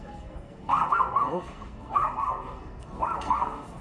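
Small dogs yapping in three quick bursts of two or three high barks each, about a second apart, starting about a second in: small dogs barking at a bigger, calm dog.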